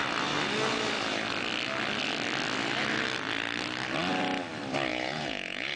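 Several supermoto race motorcycles revving and accelerating away from the start. The engines' pitch keeps climbing and dropping, swinging up and down quickly from about three seconds in.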